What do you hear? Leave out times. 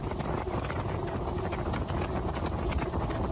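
Wind buffeting the microphone of a vehicle moving at road speed, over a steady engine and tyre drone.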